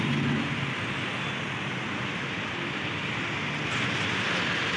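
Steady city road traffic noise, a little louder in the first second and again near the end.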